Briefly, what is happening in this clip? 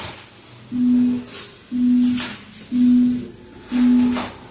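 Workout interval timer beeping.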